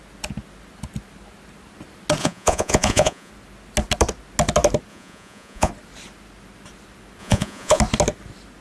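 Typing on a computer keyboard: short runs of keystrokes in several bursts with brief pauses between them, starting after a couple of nearly quiet seconds.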